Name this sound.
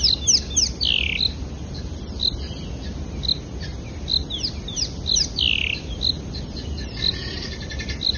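animal calls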